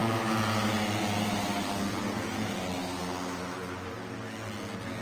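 Several Moto3 racing motorcycles' single-cylinder 250 cc four-stroke engines running at high revs as a group goes by, the engine notes falling in pitch as they pass. Loudest near the start, easing off a little later on.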